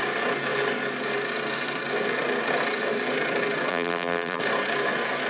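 Craftsman bandsaw, converted to slow speed with a gear reduction box, cutting steadily through a workpiece: a continuous rasping saw noise over the hum of its small electric motor.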